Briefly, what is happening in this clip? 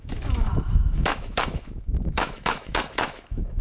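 Pistol shots fired in competition: over a dozen sharp cracks, some as quick pairs and one fast string of four, with pauses between groups as the shooter moves to new positions.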